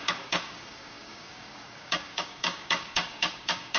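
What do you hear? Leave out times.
Small hammer tapping a steel pin into the shifter assembly of a Subaru STI six-speed transmission, driving it home.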